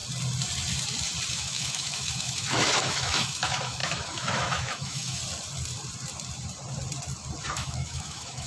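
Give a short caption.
An egg omelet sizzling steadily in a frying pan.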